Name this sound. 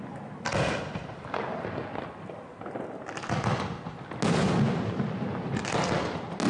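fireworks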